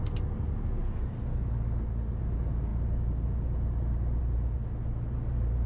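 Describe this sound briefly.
Mercedes-Benz Actros 1851 truck's straight-six diesel engine running on the road, heard from the cab; its low drone shifts level several times with throttle and gear changes.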